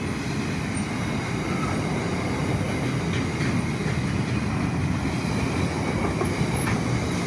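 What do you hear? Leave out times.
Freight train's container and flat wagons rolling steadily past: a continuous rumble and rattle of steel wheels on rail.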